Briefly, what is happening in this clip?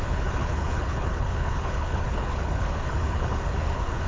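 Semi truck running at steady highway speed, heard from inside the cab: a low, even engine drone under steady road and tyre noise.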